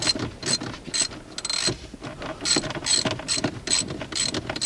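Socket ratchet clicking in quick runs as it winds back the handbrake cable adjusting nut to slacken the cables, with a short pause about two seconds in.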